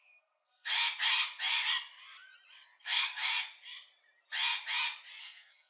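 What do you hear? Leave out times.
Parrot screeching.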